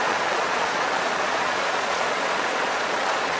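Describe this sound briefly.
Steady rain falling onto standing water on a paved path: an even hiss with faint pattering of individual drops splashing.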